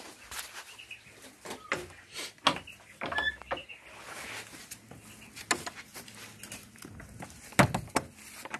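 Footsteps and camera handling noise with scattered knocks and clicks, and a brief high squeak about three seconds in. Two heavy thuds near the end are the loudest sounds.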